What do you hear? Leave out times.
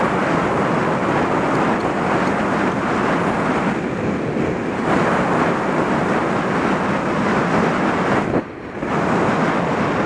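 Wind rushing over the microphone of a handlebar-mounted camera on a fast bicycle descent: a steady, dense rush of noise that drops out for a moment late on.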